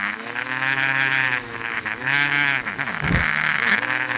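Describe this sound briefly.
Tricopter's three electric motors and propellers, heard from the onboard camera, spinning up and running with a steady buzzing whine.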